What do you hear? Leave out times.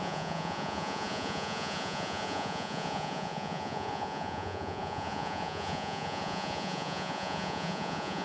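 Bobcat S185 skid steer loader's diesel engine running steadily while the loader works its lift arms and drives.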